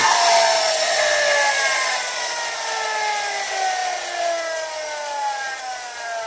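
Friction-driven siren of a 1950s Yonezawa tin police car, spun up by pushing the car: a whirring wail that starts suddenly and loud, then falls slowly in pitch and fades as the flywheel winds down.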